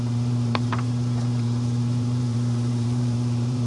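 A steady low electrical hum, like mains hum in the recording, with two faint clicks just under a second in.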